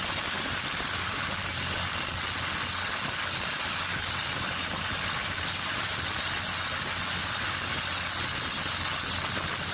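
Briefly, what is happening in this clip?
Longtail boat's engine running steadily under way, over a constant rush of wind and water.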